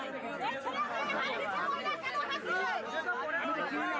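Several people talking over one another in a crowd, an ongoing argument.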